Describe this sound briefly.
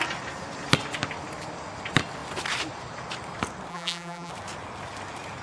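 A basketball bouncing and players' feet hitting an outdoor concrete court, heard as scattered sharp thuds.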